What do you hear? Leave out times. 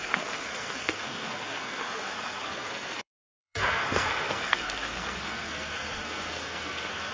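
Steady rushing outdoor background noise.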